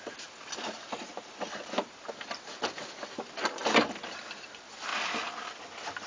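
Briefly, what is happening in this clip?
Pliers working cut sheet metal of a car's floor pan: irregular clicks, scrapes and metallic knocks.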